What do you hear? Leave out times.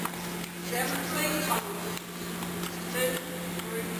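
Young students' voices chattering in a gymnasium over a steady low hum, with a few sharp clicks of ping-pong play scattered through.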